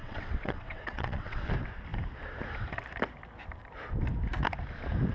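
Skate wheels rolling across a concrete skatepark bowl: a low rumble that swells at the start and again about four and a half seconds in, with scattered sharp clicks and knocks and wind on the microphone.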